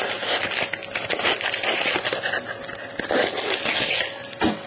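Wrapper of a 2010 Topps Prime football card pack crinkling and rustling irregularly as it is handled and opened.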